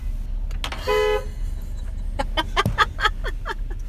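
Car horn giving a short toot about a second in, followed by a quick run of short, falling chirp-like sounds in the second half.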